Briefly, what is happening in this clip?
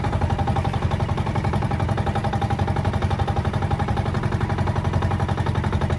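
Small outboard-style boat engine of a motorized outrigger boat running steadily under way at trolling speed, with a rapid, even putter.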